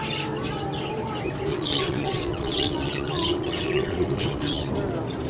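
A roomful of budgerigars (exhibition budgies) chattering, with many short chirps and warbles overlapping throughout.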